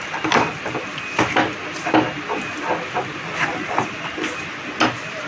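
Metal spoon stirring a thick wheat-flour batter in a stainless steel bowl: soft scraping with several sharp clinks as the spoon strikes the bowl's side.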